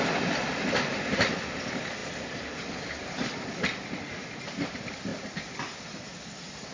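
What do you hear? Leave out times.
Steam-hauled passenger train behind a GNR N2 tank engine rolling past at close range, coach wheels clicking over the rail joints.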